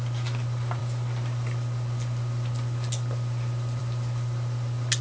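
Steady low hum with faint small clicks scattered through it, sipping and swallowing sounds as someone drinks milk from a ceramic mug.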